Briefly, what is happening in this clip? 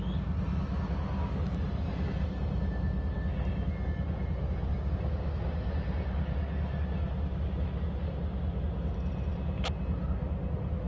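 Diesel-electric freight locomotives running at low throttle, a steady deep engine rumble as the train moves slowly.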